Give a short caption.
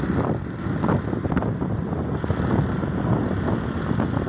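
Steady rumble of wind on the microphone and road noise from riding in a moving vehicle along a highway.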